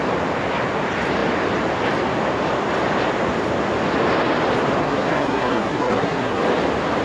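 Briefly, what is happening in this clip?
Airbus A350-900 on final approach, its Rolls-Royce Trent XWB engines a steady jet rush that grows slowly louder as the aircraft nears, with wind on the microphone.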